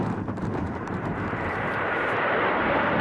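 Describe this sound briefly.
Jet engines of a Boeing 767 on final approach passing close, with engine tones sliding down in pitch.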